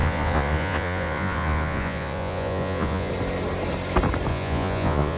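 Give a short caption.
Motorcycle engine running steadily as the bike rides along a road, with heavy wind rumble on the microphone.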